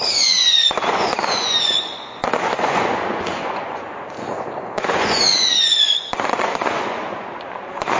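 Golden Eye Black Mamba 0.6-inch, 604-shot firework cake firing: four whistling shots, each a falling whistle about a second long, amid sharp bangs and a crackling hiss.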